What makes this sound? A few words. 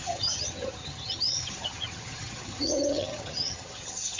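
birds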